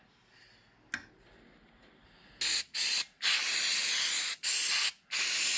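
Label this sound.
spray can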